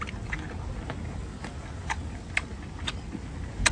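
Close-up mouth sounds of a man chewing seafood: short wet clicks and smacks, roughly one every half second at an uneven pace, the loudest near the end.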